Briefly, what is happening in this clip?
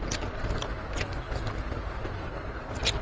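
Close-miked eating by hand: chewing of rice, petai beans and fried salted fish, with many short, sharp wet clicks and smacks at an irregular pace, over a steady low hum.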